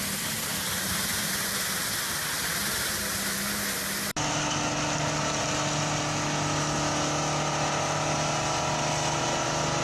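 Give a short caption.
A truck-mounted rotary broom sweeping snow with a steady hiss over its truck's engine.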